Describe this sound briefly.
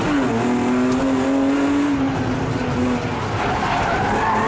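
BMW E36 race car's engine heard from inside the cabin, pulling hard with its pitch repeatedly rising and dipping as the car is driven through the course, with tyres skidding in the slides.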